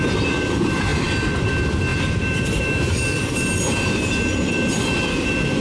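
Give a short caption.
Double-stack container freight train passing close by: a steady rumble and clatter of wheels on the rails as the stacked container cars roll through. A steady high-pitched tone runs over it.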